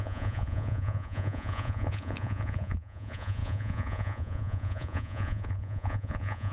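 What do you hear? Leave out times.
Loud rushing of breaking whitewater around a surfboard, with a deep rumble of wind and water buffeting a board-mounted waterproof camera and frequent splashes.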